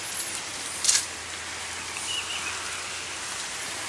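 Outdoor riverside ambience: a steady low hum and hiss with a few faint, high bird chirps. A short scratchy noise comes about a second in.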